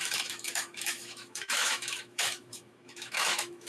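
A plastic bag of frozen tart cherries being cut open with a knife and handled over a steel pot, giving a series of short crinkles and rustles.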